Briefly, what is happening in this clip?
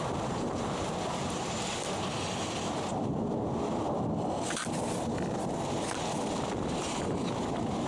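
Heavy rain falling steadily in a thunderstorm: a dense, even wash of sound with a few sharp taps of drops close by.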